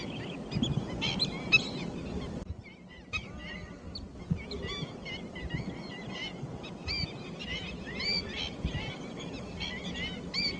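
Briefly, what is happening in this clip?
Many short, high chirping bird calls, repeated in quick irregular runs throughout.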